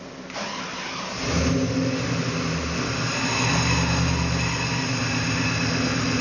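GM LS3 376 cubic-inch (6.2 L) V8 crate engine on an engine dyno, firing up about one and a half seconds in and then running steadily at a raised idle, freshly started and not yet settled to its base idle.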